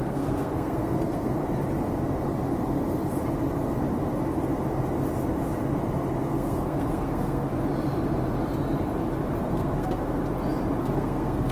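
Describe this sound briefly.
Steady low drone of a Boeing 737 MAX 8's CFM LEAP-1B engines and airflow in flight, heard inside the cabin from a window seat over the wing.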